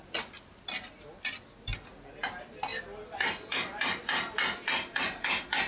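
Rhythmic sharp knocks: a few scattered strikes at first, then a steady, rapid run of about four a second from about halfway in.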